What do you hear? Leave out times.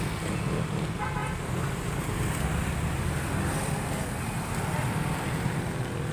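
Road traffic: cars and motorcycles running and passing close by under a steady low rumble, with people talking in the background.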